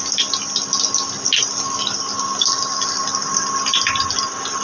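Garlic pakoras shallow-frying in hot mustard oil: a steady sizzling hiss with scattered short crackles and pops, and a faint steady tone underneath.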